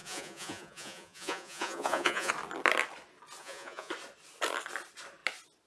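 Kittens playing, making quick bursts of scratching and rustling, loudest around one and a half to two and a half seconds in, stopping shortly before the end.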